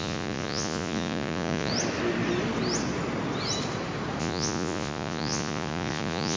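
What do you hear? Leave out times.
A bird calling over and over.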